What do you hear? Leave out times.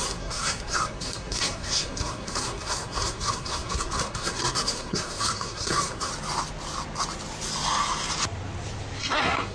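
Hand work at a bench.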